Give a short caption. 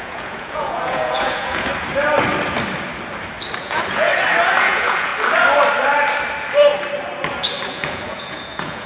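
Basketball game sounds in a large hall: a ball bouncing on the court amid indistinct voices of players and spectators.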